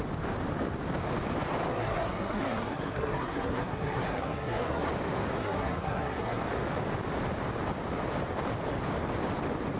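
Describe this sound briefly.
Steady wind noise on a GoPro's microphone mixed with the road and tyre noise of a car driving along at a constant pace.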